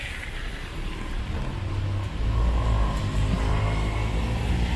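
A motor vehicle's engine rumbling as it passes close by, swelling about two seconds in, over a steady hiss of tyres and traffic on wet pavement.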